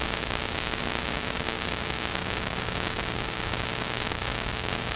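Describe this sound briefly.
Steady static hiss with a faint constant hum and a thin steady tone, the noise of the transfer of a silent 8mm home movie rather than any sound from the scene.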